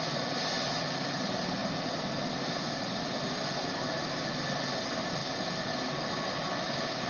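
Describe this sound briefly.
Eurocopter EC135 helicopter's twin turbine engines running steadily on the ground before lift-off: a constant high whine over a dense rushing noise.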